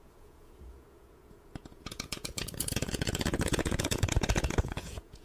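Fingers rapidly scratching and rubbing a textured knife sheath close to the microphone. After a couple of seconds of a few soft clicks, the scratching starts and runs for about three seconds before stopping.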